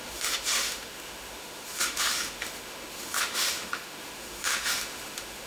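Knife slicing through fresh chives onto a cutting board: faint, crisp cuts that come in short clusters of one to three, about every second or so.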